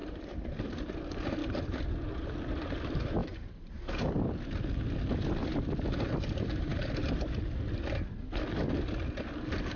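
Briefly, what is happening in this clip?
Hardtail mountain bike descending a rough dirt trail at speed: tyres rolling over dirt and rocks, the bike rattling and knocking over bumps, with wind rushing over the microphone. The rattle comes from loose parts being shaken on the unsuspended frame.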